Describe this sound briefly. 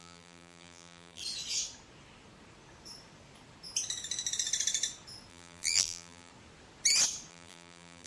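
Lovebird calling.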